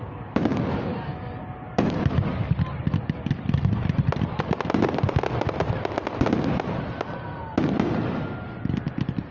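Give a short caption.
Fireworks display.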